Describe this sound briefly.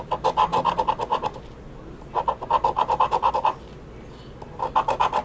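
The edge of a fidget spinner scraping the latex coating off a paper lottery scratch-off ticket.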